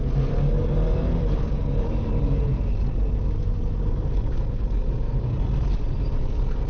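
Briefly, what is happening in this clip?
A car on the move: a steady low rumble of engine and road noise.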